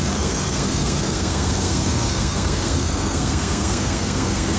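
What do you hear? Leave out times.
Gravity-feed air spray gun hissing steadily as sealer is sprayed onto a truck cap, over a steady low hum.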